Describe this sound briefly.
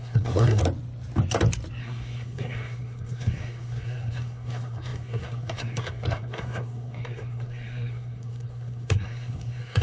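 A wrench clinking and scraping on the brass packing nut of an old gate valve as the nut is loosened and taken off the stem.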